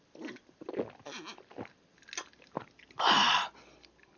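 Close-miked mouth sounds of someone drinking: small sips and swallows, then one loud breathy exhale a little after two and a half seconds in.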